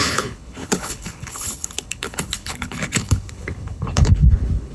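Baseball trading cards handled by hand: light scattered clicks and flicks of card stock as the cards are slid apart and shuffled, with a soft low bump about four seconds in as a card is set down.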